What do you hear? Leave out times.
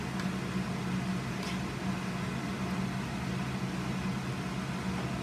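Steady hum of a kitchen ventilation fan.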